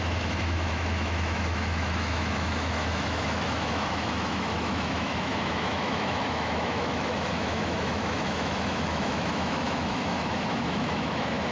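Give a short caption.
Freight train cars rolling past at close range: a steady, loud rumble and clatter of steel wheels on the rail.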